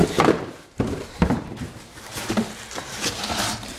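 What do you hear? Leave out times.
Plastic wrap crinkling and rustling as it is pulled off a new alloy wheel in its cardboard box, with irregular crackles and a few cardboard knocks and scrapes.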